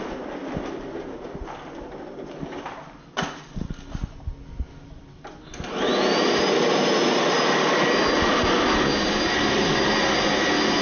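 Sanitaire SC679J commercial upright vacuum: a fading rumble and a few knocks in the first half. About halfway through the motor switches on, its whine climbing quickly to speed and then running steadily and loud.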